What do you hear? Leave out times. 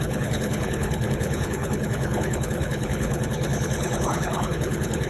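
Computerized embroidery machine stitching steadily, the needle running at a fast, even rhythm.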